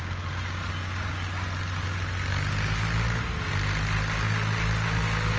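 Massey Ferguson tractor diesel engines running, growing louder about two and a half seconds in.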